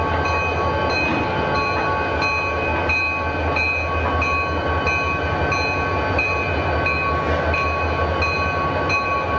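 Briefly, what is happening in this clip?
Railroad shop transfer table carrying a diesel locomotive across the yard: a steady mechanical running sound with several held high tones, one pulsing at a regular beat, over a steady low hum.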